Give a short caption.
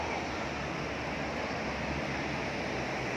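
Steady hum of street traffic from the road below, with faint voices of people nearby.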